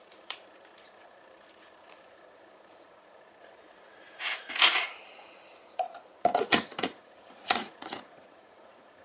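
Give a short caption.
Plastic hair-dye bottle and its pump cap handled on a wooden desk: scattered light clicks and rustles.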